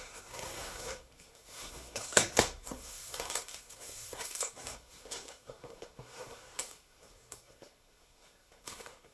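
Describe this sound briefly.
Packing tape on a cardboard box being slit and torn open with a small sharp tool: scraping, rasping and tearing.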